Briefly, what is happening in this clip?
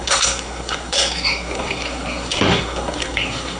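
Exaggerated open-mouth chewing of fried chicken: a scatter of short wet lip smacks.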